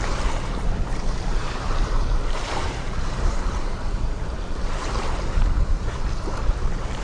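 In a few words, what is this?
wind and surf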